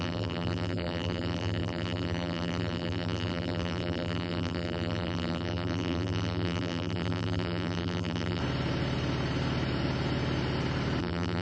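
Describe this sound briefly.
Cruiser motorcycle's engine running at a steady cruising speed under wind rush.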